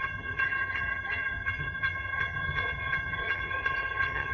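Railroad grade-crossing warning bell ringing with rapid, evenly spaced strikes, its ringing tones held steady between strikes: the crossing signals are activated for an approaching train.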